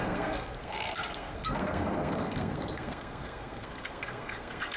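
Ratchet wrench clicking with small metal clinks as the main girdle bolts on a Honda K24 engine block are loosened, busiest in the first half and quieter after.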